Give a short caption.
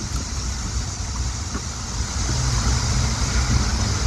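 Plastic wiring connectors being handled and clipped back onto a car's steering column.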